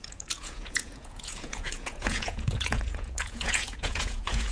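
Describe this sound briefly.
Close-miked eating sounds of two people: chewing and biting mouthfuls of paratha and sabzi, with scattered sharp clicks of mouths and fingers picking food from plates.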